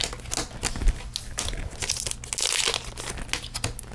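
Foil Pokémon card booster pack wrappers crinkling as they are handled and opened, with many small crackles and a louder crinkle about two and a half seconds in.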